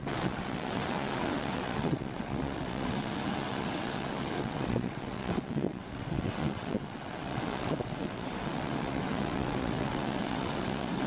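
Storm waves breaking and churning over a rock breakwater, a continuous rushing surf noise that swells and eases a little, with strong wind buffeting the microphone.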